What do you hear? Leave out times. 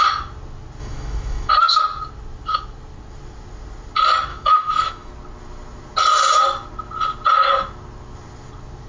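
Ghost box (spirit box) sweeping through radio stations.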